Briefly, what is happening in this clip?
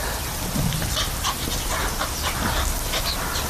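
Two dogs play-fighting, faintly panting, with scattered brief sounds of mouthing and scuffling as they grab at each other.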